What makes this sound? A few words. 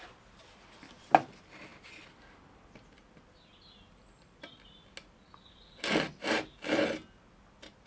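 hand saw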